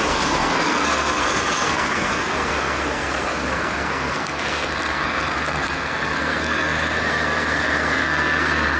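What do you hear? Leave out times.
A Tatra KT4D tram passing amid city road traffic. Wheel and motor noise and passing cars rise and fall in several waves.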